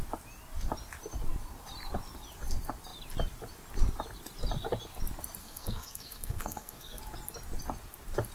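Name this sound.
footsteps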